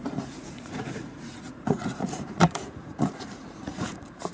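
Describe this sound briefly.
A cardboard box being opened by hand: packing tape slit along the seam and the flaps and cardboard insert handled.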